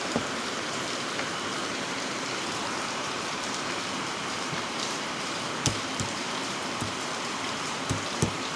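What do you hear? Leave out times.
A steady hiss, with several light clicks and taps of steel laminations as they are worked loose from a small transformer core by hand and with a knife.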